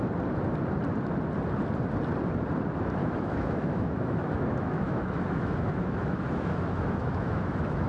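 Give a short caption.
Steady rumble of a passing Rhine inland cargo ship's diesel engine, mixed with wind buffeting the microphone.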